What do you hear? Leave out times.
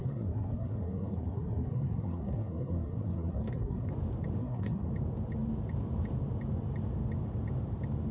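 Steady low road and engine rumble inside a moving car's cabin.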